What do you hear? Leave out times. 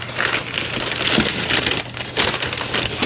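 Crinkling and rustling of packing material and cardboard as hands rummage in a shipping box, with a few light knocks of VHS cassette cases being handled.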